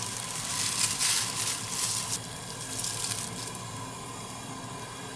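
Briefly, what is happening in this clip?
Water at a rolling boil in a pot.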